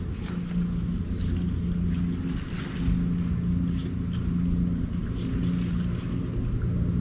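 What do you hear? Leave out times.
Boat-mounted electric trolling motor humming steadily.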